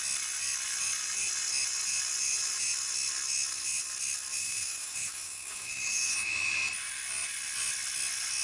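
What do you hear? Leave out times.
A metalworking lathe turns a wooden blank while a cutting tool shaves it, a steady high hiss over the machine's low hum.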